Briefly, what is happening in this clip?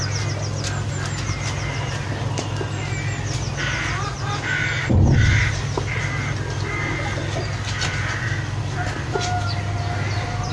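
Hens clucking softly and making low, drawn-out calls, over a steady low hum.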